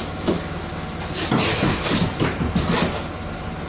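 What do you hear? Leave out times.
Box cutter cutting down the corner of a large corrugated cardboard shipping box, a cluster of scraping rasps.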